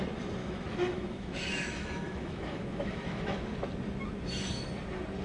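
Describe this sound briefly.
Freight train of covered hopper grain cars rolling past.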